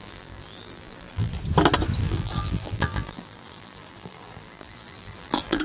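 Hands shelling boiled chestnuts over a steel bowl: rustling and a few sharp clicks, one about five and a half seconds in as a peeled nut is dropped onto a metal tray. A bird chirps and trills through the first half.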